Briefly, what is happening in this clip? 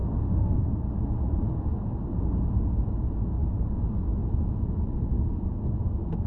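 Steady road and engine rumble heard from inside a car cruising at motorway speed on a wet road.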